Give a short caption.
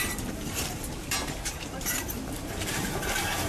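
Light taps and clinks of cakes and a cooking tool on a flat griddle.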